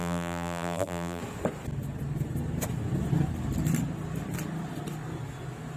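Steady low rumble of motor vehicle engines running, with a few sharp knocks about one and one and a half seconds in.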